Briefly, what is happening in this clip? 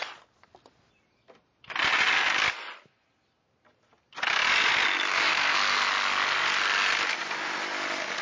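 FLEX 24V cordless reciprocating saw cutting through a stack of wooden 2x4 offcuts, a steady, even buzz of the blade.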